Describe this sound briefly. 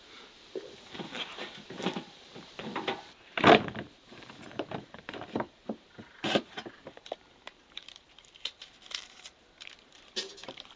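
Hands working fresh hot peppers on a wooden table, with irregular snaps, cracks and tearing sounds.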